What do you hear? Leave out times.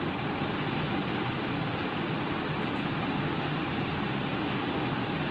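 Steady rushing background noise, even throughout, with no distinct events standing out.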